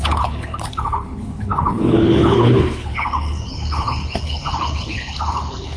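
A short bird-like call repeating about twice a second over a low steady hum, with a louder noisy swell between one and a half and two and a half seconds in. Scattered water splashes come from fish thrashing in a shallow tarp-lined tub.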